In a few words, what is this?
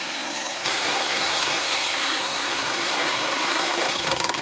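jigsaw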